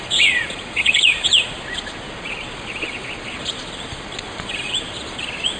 Turčianske Jaseno, Slovenská republika - Locality White stream, above Jasenska valley
30 March 2011, 18:44